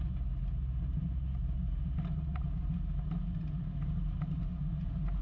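Volkswagen Golf Mk2 driving over rough ground: a steady low rumble of engine and tyres, with scattered light knocks and clicks.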